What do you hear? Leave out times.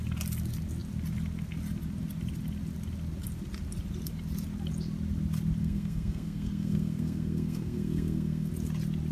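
Bare hand digging and groping in wet mangrove mud inside a crab burrow: scattered small clicks, crackles and squelches over a steady low hum.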